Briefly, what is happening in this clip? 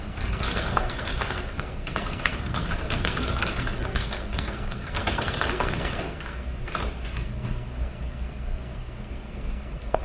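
Typing on a computer keyboard.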